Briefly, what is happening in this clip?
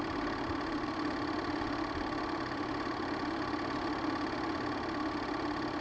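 Film projector running: a steady mechanical whir with a constant hum and hiss that never changes.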